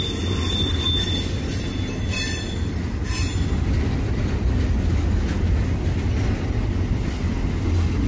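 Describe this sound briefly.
Double-stack container freight train rolling past close by: a steady low rumble of steel wheels on rail.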